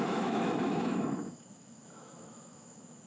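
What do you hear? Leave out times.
A man blowing hard on burning charcoal briquettes in a grill to get them going without lighter fluid.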